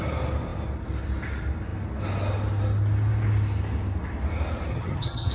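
A man breathing hard between warm-up exercises, with soft puffs of breath through the nose and mouth. A steady high tone starts near the end.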